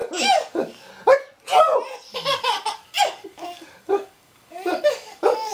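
A baby laughing in a quick run of short giggling bursts, one after another.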